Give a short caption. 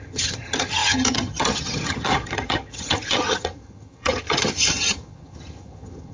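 Metal pizza peel and plates clattering: scattered scrapes, clanks and knocks.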